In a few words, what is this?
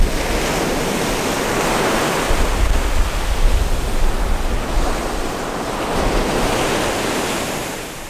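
ocean surf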